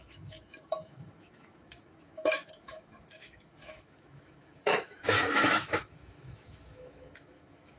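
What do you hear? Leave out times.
A serving utensil clinking and scraping against a frying pan and a ceramic plate as glazed chicken pieces are dished out.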